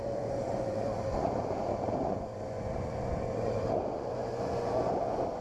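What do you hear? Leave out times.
Yamaha XJ6 motorcycle's inline-four engine running while riding at town speed, its note rising and falling gently with the throttle, with wind noise on the microphone.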